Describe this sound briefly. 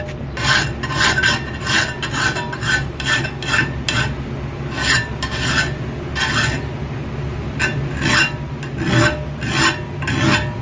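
Hand files rasping back and forth along the cut edge of a steel table-saw riving knife held in a bench vise, finishing the edge after a grinder cut.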